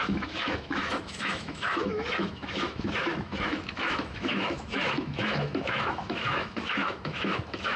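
A cow's tongue licking a kitten's fur: a run of wet, rasping lick strokes, about two to three a second.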